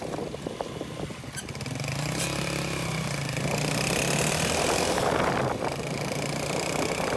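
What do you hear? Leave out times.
A motorcycle riding along a road: steady engine and road noise.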